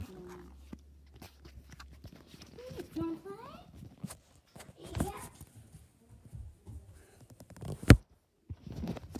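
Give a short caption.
A child's voice in short, scattered wordless fragments.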